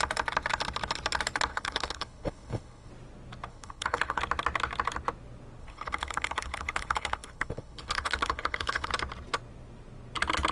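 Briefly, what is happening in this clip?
Typing on an Akko 3061 Neon 60% mechanical keyboard with Akko pink linear switches.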